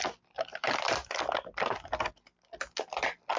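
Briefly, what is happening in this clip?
Clear plastic packaging bag crinkling and rustling in irregular bursts as hands work an action figure out of it, close to a clip-on microphone.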